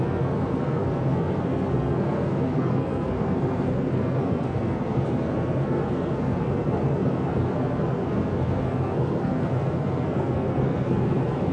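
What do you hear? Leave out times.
Steady rush and hum of paint-booth airflow.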